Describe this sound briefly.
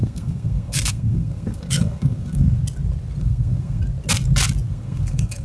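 Low, steady road and engine rumble heard from inside a moving car, with a few sharp clicks or ticks scattered through it.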